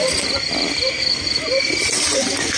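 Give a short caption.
Night insects calling in grassland: thin, steady high-pitched trills.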